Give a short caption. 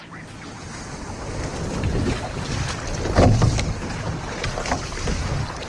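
Breaking surf washing around a fishing kayak as it is paddled out through the shore break, with wind buffeting the microphone and splashes of the paddle and water against the hull.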